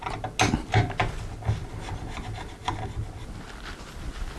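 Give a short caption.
Screwdriver backing out the screws that hold a motherboard's plastic CPU-socket retention brackets: faint scraping and rubbing of metal on the screw heads.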